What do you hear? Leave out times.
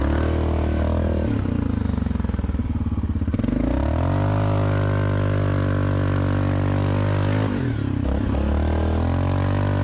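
Yamaha Grizzly 700 ATV's single-cylinder engine running while riding across sand. Its pitch rises and falls again and again as the throttle is opened and closed.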